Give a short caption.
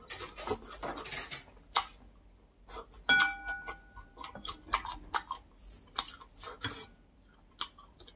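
Close-up eating sounds: a man chewing and slurping noodles and soup, with a spoon and chopsticks clicking and clinking against the bowls.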